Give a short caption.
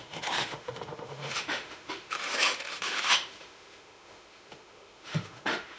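Bricklaying on a brick stove: scattered knocks.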